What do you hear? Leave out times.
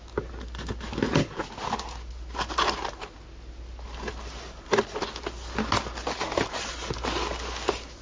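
Scissors slitting clear packing tape along a cardboard box, with tape tearing and cardboard flaps being pulled open. Irregular scraping and rustling with scattered sharp clicks.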